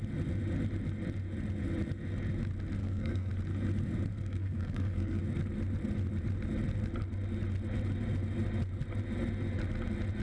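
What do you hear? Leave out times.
Steady low rumble of wind and road noise from a moving cross bike, even in level with no separate events.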